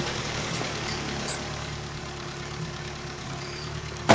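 Pickup truck engine idling steadily, with a single loud thump near the end as a door of the truck is shut.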